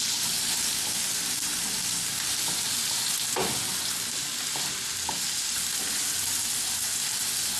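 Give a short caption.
Eggplant and herbs sizzling steadily in oil in a frying pan while a silicone spatula stirs them, with two sharp knocks against the pan.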